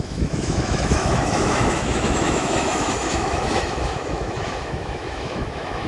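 Boeing 737-800's CFM56 jet engines running through the landing: a steady rumble with a faint high whine as the airliner flares and touches down on the runway.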